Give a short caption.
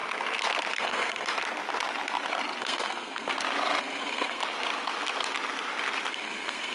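HO-scale model train rolling along its track, heard from a small camera riding on a flat car: a steady rattle with many irregular sharp clicks from the wheels on the rails.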